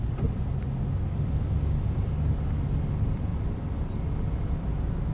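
Steady low road and engine rumble of a vehicle driving, heard from inside the cabin, with a momentary dropout just after the start.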